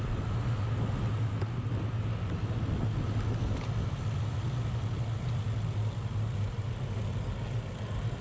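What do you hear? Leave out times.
Wind rushing over the camera microphone and tyre noise from a road bicycle riding at speed in a group.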